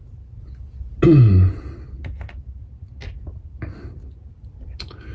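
A man's short sigh with a falling pitch about a second in, then a few faint clicks and taps of plastic as an action figure's hand is worked off its wrist peg.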